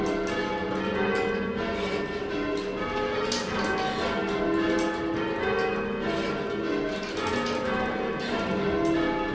Powerstock, Dorset, UK - Powerstock Ringers rehearsal
Sammy Hurden and Andy Baker with the Powerstock Ringers in rehearsal